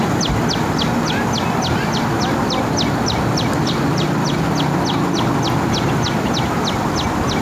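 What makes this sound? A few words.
bird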